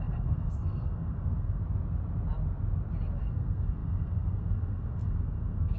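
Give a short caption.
Steady, low road and engine noise of a moving car heard from inside the cabin.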